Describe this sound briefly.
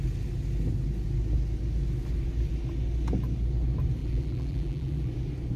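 Car interior while driving on a rain-soaked road: steady low engine and tyre rumble.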